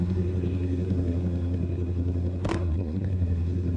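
Yamaha MT-07's 689 cc crossplane parallel-twin engine idling steadily through a short aftermarket muffler being sound-tested, with a brief sharp noise about two and a half seconds in.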